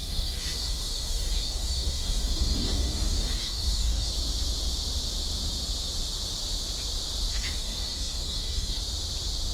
大牛稠, 桃園市大園區 - Near the airport runway
Near the airport runway, Cicada and bird sound, The plane flew through